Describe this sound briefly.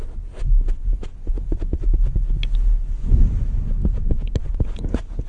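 Makeup sponge dabbed rapidly against the skin close to the microphone, giving a stream of soft, muffled taps with deep thuds.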